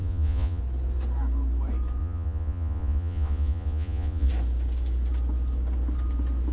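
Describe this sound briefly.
Hyundai 140 excavator's diesel engine running steadily under load, heard from inside the cab.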